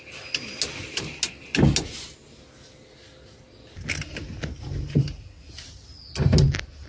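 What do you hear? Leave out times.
Plastic clicks and knocks of a car power window switch and its wiring connector being handled and pushed into the centre console. The knocks are scattered.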